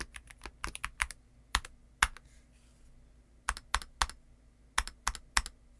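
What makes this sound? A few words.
mechanical keyboard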